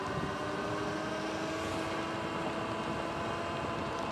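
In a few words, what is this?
electric motorbike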